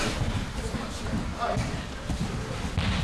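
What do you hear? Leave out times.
Grapplers rolling on training mats: scattered thuds and knocks of bodies hitting the mat, with shuffling and indistinct voices in the background.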